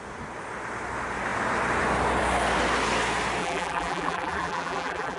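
A road vehicle passing close by on the road: tyre and engine noise with a low rumble that rises to its loudest about one and a half to two and a half seconds in, then fades away.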